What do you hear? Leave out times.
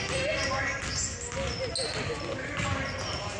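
Basketball being dribbled and bounced on a hardwood gym floor during play, with players' indistinct voices, all echoing in the large hall.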